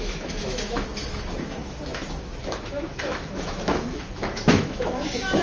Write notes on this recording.
postal bank in the former 4711 / eau de cologne building. friday evening, closing time, still busy, and people are very kind.